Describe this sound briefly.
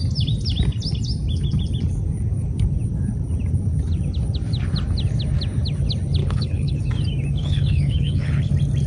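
Songbirds singing in repeated short phrases, one with a fast trill, over a steady low background noise.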